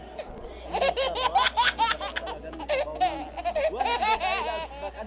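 Loud, high-pitched laughter: a run of quick laughing pulses starting about a second in.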